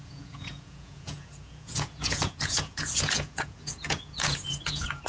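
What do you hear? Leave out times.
A deck of tarot cards being shuffled by hand: irregular runs of quick card snaps and flicks, broken by short pauses.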